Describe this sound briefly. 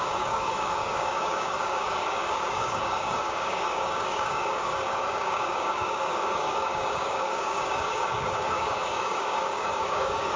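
Steam locomotive blowing off steam from a small pipe low down beside the driving wheels: a steady hiss that hardly varies.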